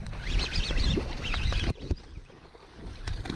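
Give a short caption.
Baitcasting reel being cranked and the rod handled as a hooked bass is reeled in to the side of the boat, with a low rumble of handling noise and a few sharp clicks.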